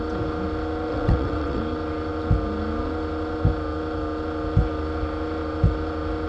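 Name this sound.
mains hum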